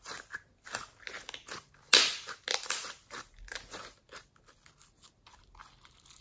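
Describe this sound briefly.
Glossy slime poked, squeezed and stretched by hand: irregular sticky clicks and pops.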